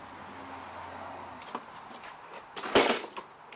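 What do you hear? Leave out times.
Three sharp knocks.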